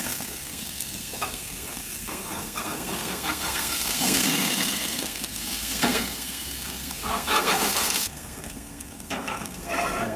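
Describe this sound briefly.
Hamburger patties sizzling on a gas grill's grates as they are flipped with a metal spatula.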